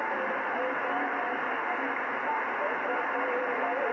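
Shortwave broadcast on an Icom IC-R8500 communications receiver, tuned in upper-sideband mode: a faint voice speaking through steady hiss and band noise, the audio thin and muffled with no treble.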